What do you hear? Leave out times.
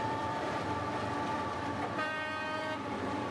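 CSX freight train with GE diesel locomotives passing close by, engines and wheels on the rails making a steady loud rumble.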